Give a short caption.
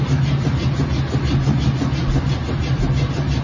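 Whirlpool washing machine running through a load of towels, a steady motor hum with a constant churning rush.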